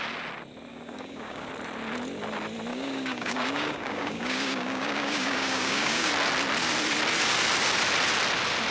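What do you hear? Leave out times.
Enduro motorcycle engine revving up and down under load, its pitch rising and falling over and over.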